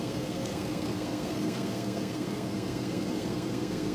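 A steady, loud mechanical drone with a low hum, coming up just before and holding level.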